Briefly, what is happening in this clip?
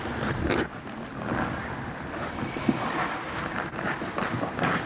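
Ice hockey skate blades scraping and hissing on the ice as a skater strides.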